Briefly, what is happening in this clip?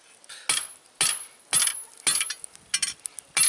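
Hand hammer striking hot rebar on a small improvised anvil during forging.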